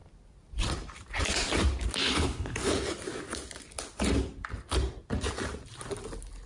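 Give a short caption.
Thick glossy slime mixed with clay and glitter being stretched, squeezed and folded by hand: irregular clusters of sticky clicks and crackles as the slime pulls apart.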